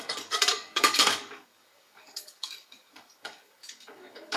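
Prestige pressure cooker lid being lowered onto the pot and locked shut: metal clattering and scraping, loudest in the first second and a half, then a few lighter clicks as it seats.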